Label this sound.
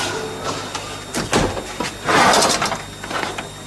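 door and papers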